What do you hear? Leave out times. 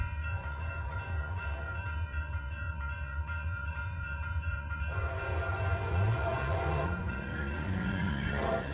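Grade-crossing warning bells ringing as a passenger train approaches and sounds its horn in several blasts.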